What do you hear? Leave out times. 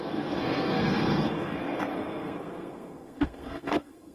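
Wind rushing over a rope jumper's body-mounted camera microphone.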